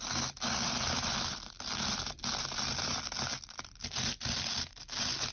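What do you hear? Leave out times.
Hook side of wide black Velcro tape dragged across another hook side, hook on hook, giving a continuous crunchy scratching in repeated strokes broken by short pauses.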